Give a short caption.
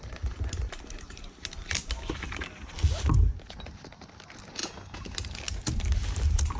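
Climbing gear being handled at the trunk: scattered clicks and knocks from metal rope hardware, and ropes rubbing on bark as a lanyard is set around it. Bursts of low rumble on the helmet-mounted microphone come and go.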